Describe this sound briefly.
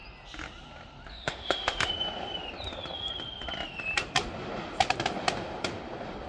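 Fireworks display going off.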